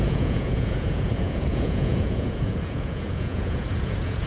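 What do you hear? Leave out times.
Motorcycle riding at road speed: steady engine rumble mixed with wind noise on the mounted camera's microphone.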